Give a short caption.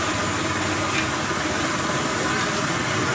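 Hot oil sizzling steadily in a large kadai as rice-flour janthikalu deep-fry, over a constant engine-like drone.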